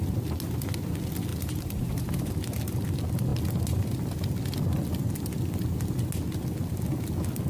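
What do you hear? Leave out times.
Wood fire crackling: irregular sharp pops over a low steady rumble, with a louder pop now and then.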